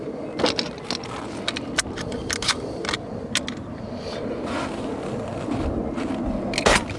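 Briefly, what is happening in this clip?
Shotgun cartridges clicking and rattling as they are taken from their box and loaded into a Browning Maxus semi-automatic shotgun.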